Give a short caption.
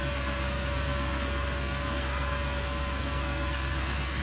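Woodland Mills HM130 portable bandsaw mill running steadily: its gas engine gives a low drone.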